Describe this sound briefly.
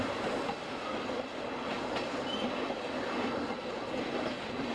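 Moving train heard on board: a steady rattle and rumble of wheels running on the rails, with short irregular clicks and knocks as the wheels pass over the track.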